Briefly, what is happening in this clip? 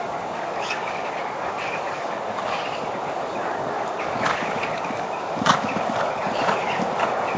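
Horses' hooves on a sand arena, with a horse cantering: irregular thuds and clicks over a steady background noise.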